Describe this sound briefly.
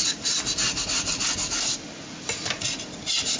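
Carbon-steel (aogami) knife blade being stroked back and forth on a soaked King 1000-grit waterstone.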